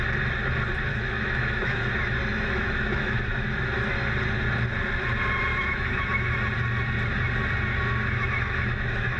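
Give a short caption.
Race car engine running at racing speed, heard from inside the cockpit: a loud, steady drone that holds without a break.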